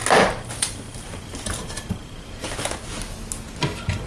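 A knife cutting bell pepper on a cutting board: one sharp, crisp cut about a third of a second in, then a few fainter clicks and taps of knife and pepper pieces.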